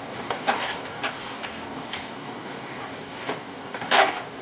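Light scattered clicks and clinks of metal sockets and tools being handled while a socket is sought out, with a louder clink about four seconds in.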